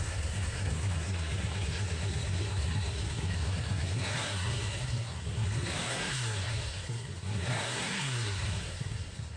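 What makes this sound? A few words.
motorcycle engine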